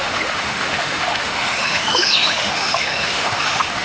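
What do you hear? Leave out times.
Steady rushing of stream water with birds chirping over it in short, scattered calls.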